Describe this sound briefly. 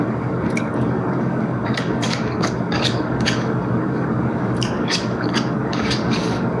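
Eating sounds: chewing.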